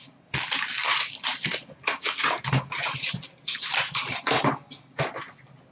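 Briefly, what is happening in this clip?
A 2016-17 Upper Deck Ice hockey card box being opened and its packs torn open and handled: a run of short, sharp crinkling and tearing noises of cardboard and wrapper, with brief pauses between them.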